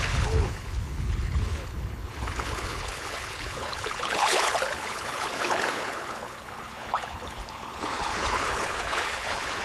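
Small waves lapping on a pebble shore, and shallow water washing and splashing around a wader's feet, with wind rumbling on the microphone in the first couple of seconds. A louder splash comes about four and a half seconds in, and a single sharp click about seven seconds in.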